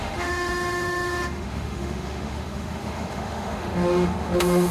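Vehicle engine running with horn honks over it: one long honk about half a second in, then two short, lower, louder honks near the end.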